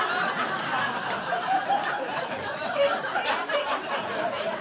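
Comedy club audience laughing at a punchline, a steady wash of many people laughing that eases slightly near the end.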